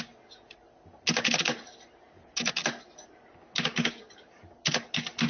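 Computer keyboard being typed on in short runs of a few keystrokes, with pauses of about a second between runs.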